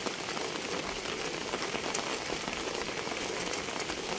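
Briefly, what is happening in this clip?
Steady rain falling on a surface, a dense patter of individual drops over an even hiss.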